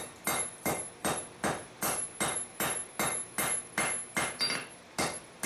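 Hand hammer beating a red-hot forge-welded stack of bandsaw blades on a steel anvil, steady blows about two and a half a second. The billet is being flattened at forging heat to test whether its sand-fluxed weld delaminates.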